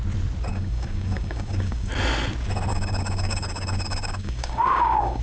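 Glass dip pen nib scratching faintly across notebook paper while writing a word and laying down an ink swatch, with a brief louder sound near the end.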